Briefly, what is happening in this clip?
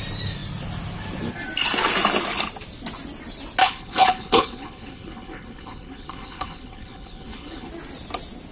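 Rice being washed by hand in a steel pot of water.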